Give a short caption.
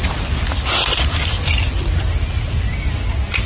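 Dry fallen leaves rustling and crackling as a baby monkey crawls and scrambles through leaf litter, in three short bouts.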